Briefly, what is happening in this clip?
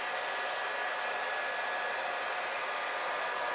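Handheld hair dryer running steadily, a blowing rush of air with a whine of several steady tones from its fan motor.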